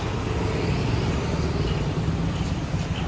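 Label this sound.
traffic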